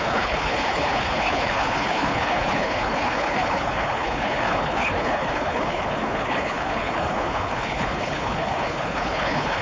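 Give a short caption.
Steady wash of moving water, an even rushing noise with no rhythm.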